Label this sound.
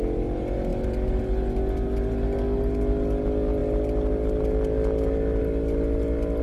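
engine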